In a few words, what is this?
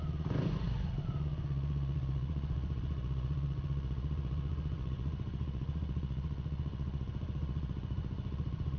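scooter exhaust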